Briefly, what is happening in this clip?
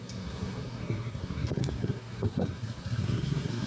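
Outdoor ambience with a low steady hum and distant voices. A handful of sharp knocks cut through it.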